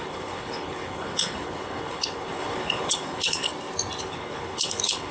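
Small, sharp metal clicks and taps as valve parts are worked into a bore of a cast-iron 200-4R transmission valve body by hand, coming in scattered clusters, with a duller knock near the end.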